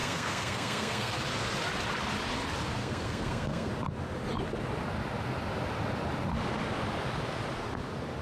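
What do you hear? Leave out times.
Rushing water of a small waterfall and rapids, a steady loud rush that slowly grows quieter.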